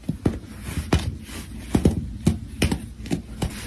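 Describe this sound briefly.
A Manx cat rolling and kicking on carpet: soft, irregular thumps of its paws and body, with brief scratchy rustling of claws on carpet and fabric.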